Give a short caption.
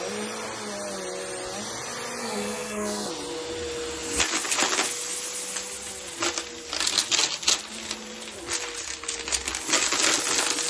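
Vacuum cleaner motor running.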